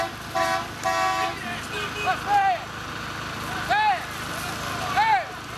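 A vehicle horn toots three short blasts, the last one longest, then people shout several loud rising-and-falling calls over the low rumble of passing trucks.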